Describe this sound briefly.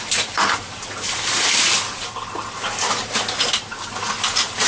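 Hands and rubber boots working through wet mud and sodden debris: irregular squelches, rustles and knocks.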